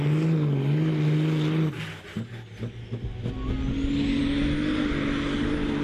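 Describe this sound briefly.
Ford pulling tractor's diesel engine running hard as it drags a weight-transfer sled.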